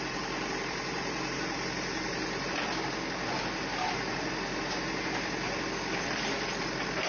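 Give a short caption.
Diesel engine of a Terex backhoe loader running steadily under load as the backhoe digs.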